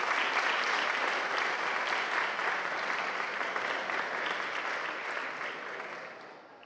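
Audience applauding with a dense patter of many hands clapping, fading out over the last second.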